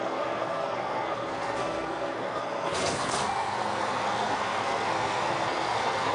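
Passenger door of a JR Shikoku 2000 series diesel railcar opening at a station stop: a short hiss of air about three seconds in as the door slides open, over the steady hum of the railcar standing with its engine running.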